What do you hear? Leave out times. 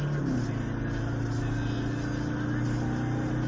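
Car engine heard from inside the cabin under hard acceleration.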